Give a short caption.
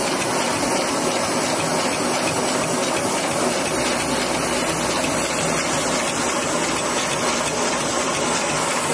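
Automatic desiccant packing machine running: bowl feeders and packing mechanism give a steady, dense mechanical rattle and clatter.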